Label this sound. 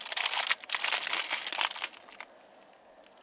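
snack wrapper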